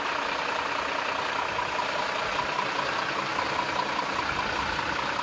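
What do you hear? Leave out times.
Fire engine's diesel engine running steadily at idle close by, with a steady whine over the engine noise.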